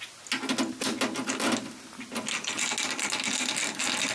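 A Phillips screwdriver turning a screw out of a desktop computer's metal case panel: rapid metallic clicking and scraping in two runs, the second starting about two and a half seconds in.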